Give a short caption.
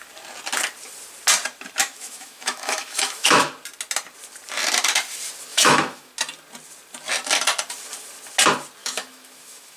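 Restored TANG 300 tin snips.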